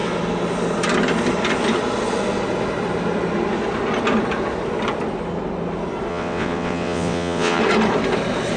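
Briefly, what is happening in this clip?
Steady engine drone of harbour craft, with three short, louder noisy bursts.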